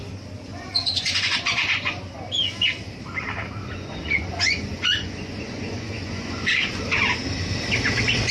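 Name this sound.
shrike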